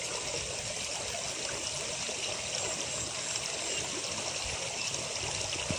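Water trickling and running steadily into a fish pond, an even, unbroken sound.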